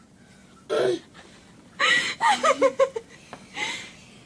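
A person giggling: a breathy burst, then a quick run of short laughs, then another breathy laugh near the end.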